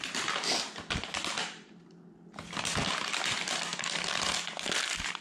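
Packing material being crinkled and crumpled while a package is handled and opened: a dense, irregular crackling that stops briefly about one and a half seconds in, then starts again.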